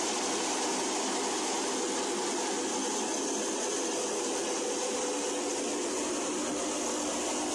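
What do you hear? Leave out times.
Tractor-driven Hudabiah wheat thresher running at full speed with wheat stalks being fed into its drum by hand: a loud, steady mechanical din.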